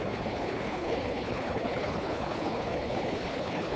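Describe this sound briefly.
Waterfall and river cascades rushing steadily: an unbroken, even wash of water noise.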